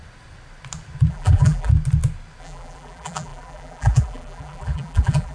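Computer keyboard being typed on, in two short runs of keystrokes, about a second in and again about four seconds in.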